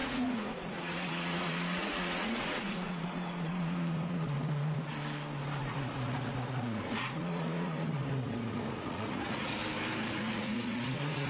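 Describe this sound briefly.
Turbocharged 2.0-litre four-cylinder engine of a 1994 Mitsubishi Eclipse GST race car, heard from inside the stripped cabin at racing speed. It revs up and falls back again and again as the car accelerates and shifts, over a steady rush of road and wind noise.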